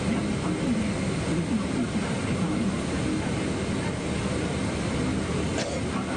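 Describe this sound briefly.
Steady airliner cabin hum inside a Boeing 777-200, with a low murmur of passenger voices.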